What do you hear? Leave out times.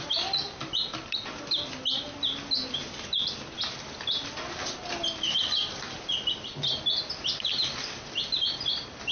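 One-week-old Buff Orpington, Barred Rock and Golden Laced Wyandotte chicks peeping continuously in short, high cheeps. A few knocks break in.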